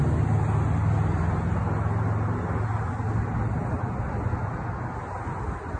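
Low engine rumble of a nearby motor vehicle, steady at first and slowly fading away.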